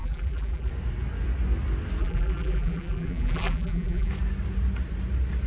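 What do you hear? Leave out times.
Rustling of a nylon rain jacket as hands work its two-way front zipper and hem cord.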